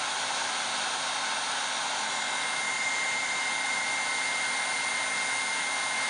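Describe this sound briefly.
Electric heat gun running steadily, blowing hot air onto a turned elm egg to heat its finish.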